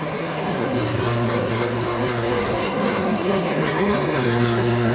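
Large TM-26120G centre lathe running as a tool turns down the outside of a long steel hollow bar: a steady machine hum that builds over the first second and then holds even.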